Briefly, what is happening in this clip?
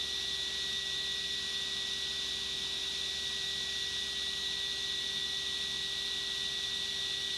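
A few knocks of wood being handled.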